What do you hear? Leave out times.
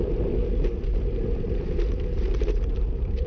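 Steady wind and road rumble on a bicycle-mounted action camera while riding along a paved path.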